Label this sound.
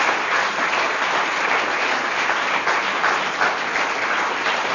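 applause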